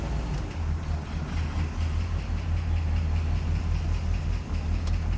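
1978 Corvette's 350 small-block V8 running at a steady idle, freshly started after sitting 20 years, with an even low pulse; the driver feels it may be missing slightly.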